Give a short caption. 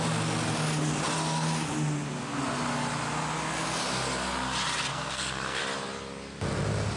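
Motorcycle engines and exhausts as several bikes ride past one after another, each engine note climbing and dropping as the rider opens the throttle and shifts gear through a bend.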